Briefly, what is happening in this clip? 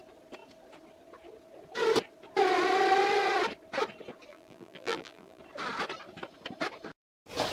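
Cordless electric screwdriver driving screws into plywood.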